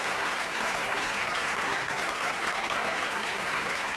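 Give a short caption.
Large audience applauding steadily, a dense unbroken patter of clapping that neither builds nor fades.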